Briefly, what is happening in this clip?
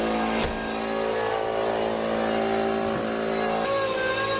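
Shop air compressor running loud and steady.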